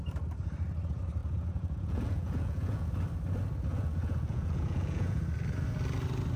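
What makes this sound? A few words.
ATV engine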